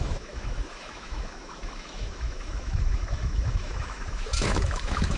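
Wind rumbling on the microphone over small waves lapping against the rocky lake shore, with a louder, crackling rush of water near the end.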